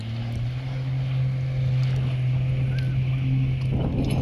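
Jet ski engine running at a steady pitch, a loud drone. About four seconds in, a sudden rush of noise joins it.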